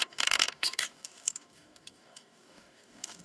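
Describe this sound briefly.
Light clicking and scraping of a tool picking at the broken plastic head of a seized ABS wheel speed sensor inside its bore in the wheel hub.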